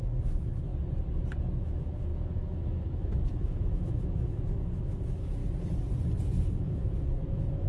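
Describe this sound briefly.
Steady low rumble of a vehicle driving on town roads, engine and road noise together. A faint engine note rises and falls a few times as it speeds up and slows.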